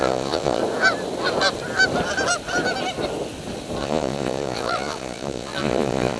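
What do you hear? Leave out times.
A flock of geese honking repeatedly.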